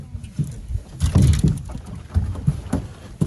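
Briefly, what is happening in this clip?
A string of knocks and thumps on a bass boat's deck and hull, about ten of them.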